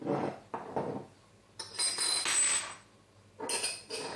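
Glass bottles, a jar and a drinking glass being picked up and set down on a kitchen countertop: a series of knocks and clinks, the brightest, ringing ones about two seconds in.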